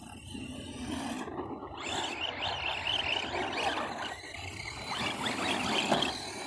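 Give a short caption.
Two RC monster trucks running over snow, their motors whining and rising and falling in pitch with the throttle.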